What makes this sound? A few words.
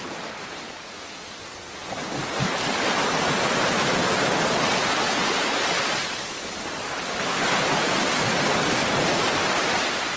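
ocean waves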